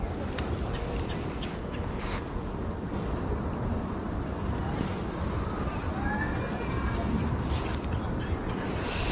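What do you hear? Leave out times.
Wind rumbling on the microphone, with a few sharp clicks and brief rustles of a spinning rod and reel being handled.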